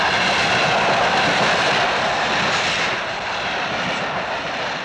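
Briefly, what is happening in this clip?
Electric commuter train rushing past at speed, a loud steady roar of wheels and rushing air.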